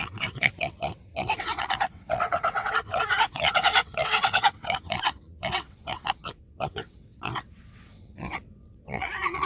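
Piglet squealing and grunting in a rapid run of short calls, busiest in the first half and thinning out toward the end. The piglet is complaining and unhappy.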